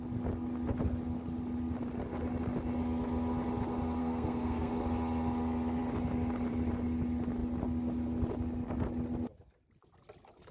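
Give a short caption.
Motorboat's outboard engine running steadily at speed, a constant drone with water rushing past the hull.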